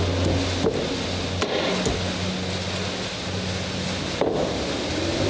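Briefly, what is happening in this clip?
A few light wooden knocks and taps, about six, spaced irregularly, as a glued wooden strip is handled and fitted against a board on a workbench, with a faint low hum underneath.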